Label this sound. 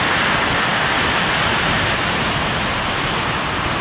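waves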